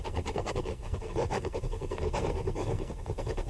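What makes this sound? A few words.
scratching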